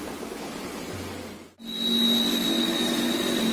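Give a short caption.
Traffic noise with a motor running and a low steady hum.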